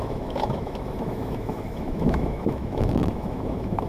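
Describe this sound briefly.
Suzuki Jimny crawling over a dry riverbed of loose rocks: a low steady rumble of the engine and the tyres grinding on stones, with irregular knocks and clunks as the wheels drop over rocks.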